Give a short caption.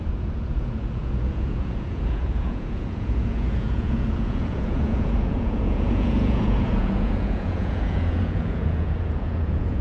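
City street traffic: cars and motor scooters passing one after another over a steady low rumble, several of them swelling up close as they go by.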